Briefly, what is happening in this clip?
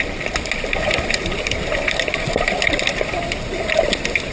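Underwater ambience picked up by a submerged camera.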